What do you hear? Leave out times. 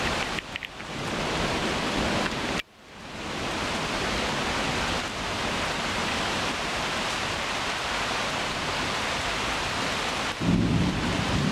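Heavy autumn rain falling steadily on wet pavement and tree leaves: a dense, steady hiss that drops out briefly a few times.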